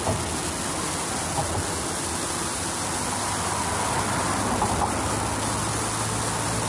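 A steady rushing noise, even and unbroken, with no clear pitch.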